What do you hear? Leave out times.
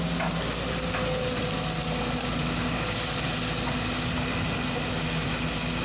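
Heavy diesel engines of a hydraulic excavator and a dump truck running steadily while the excavator loads the truck.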